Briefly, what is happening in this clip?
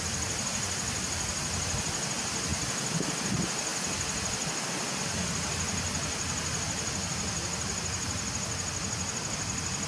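Honeybees buzzing steadily at the crowded entrance of a nuc hive, with a steady high-pitched insect trill over the hum.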